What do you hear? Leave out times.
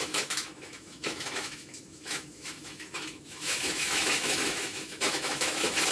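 Paper bag of dried marigold (calendula) flowers crinkling and rustling as it is handled and opened, in uneven bursts.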